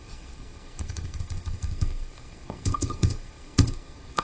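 Keys pressed on a computer keyboard: a run of faint, quick taps, then about four sharper single key presses spaced apart in the second half.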